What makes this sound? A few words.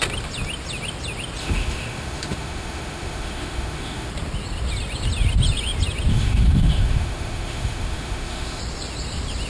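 boat deck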